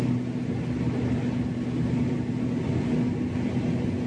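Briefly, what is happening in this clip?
Turboprop airliner's engine and propeller heard from inside the cabin beside the propeller: a steady drone with an even low hum that holds one pitch, on final approach to landing.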